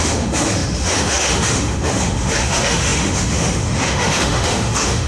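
Train rolling across a steel truss bridge, heard from inside the carriage: a steady rumble under frequent, irregular metallic clattering and knocks.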